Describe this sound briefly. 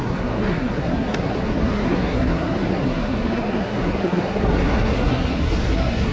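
Ocean surf breaking and washing up a sandy beach in a steady rush.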